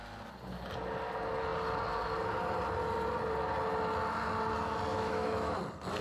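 Immersion blender puréeing a pot of soup, its motor whirring steadily. It rises in level about half a second in and drops out briefly near the end before running again.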